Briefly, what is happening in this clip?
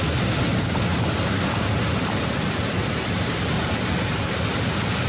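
Metal lathe boring a steel truck axle hub.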